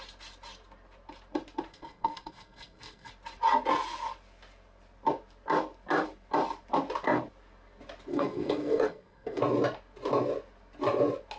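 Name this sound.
body filler spreader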